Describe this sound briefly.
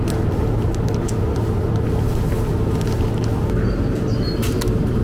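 Steady low machine hum of a convenience store's chilled-food section, with a few light clicks and crinkles of plastic food packaging being handled.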